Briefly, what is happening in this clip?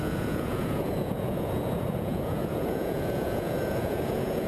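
Multiplex EasyStar RC plane's electric pusher motor and propeller, with steady wind rush over an onboard camera mounted on the wing.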